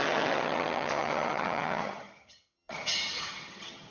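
AK-47 rifle fire into a bullet-resistant window, echoing in a concrete-block room. It sounds loud and continuous for about two seconds, then fades. After a brief gap, a second shorter blast comes about three seconds in and dies away. The glass is not penetrated.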